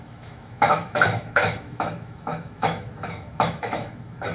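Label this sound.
pot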